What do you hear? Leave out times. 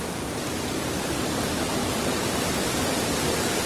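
Muddy floodwater rushing down a swollen hillside stream channel (gadera) in spate after heavy rain: a loud, steady rush of water.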